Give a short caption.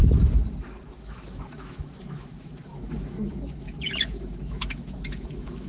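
A flock of small parrots (budgies and lovebirds) chirping now and then, with a few louder rustles of wings.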